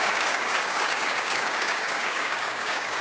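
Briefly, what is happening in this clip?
Audience applauding.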